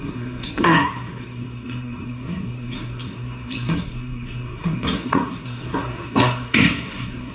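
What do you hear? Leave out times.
Clicks and knocks of a baby rocker's tubular frame and plastic parts being handled and fitted together during assembly.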